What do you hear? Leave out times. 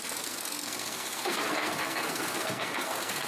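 Diesel log loaders working in a log yard, their engines running steadily.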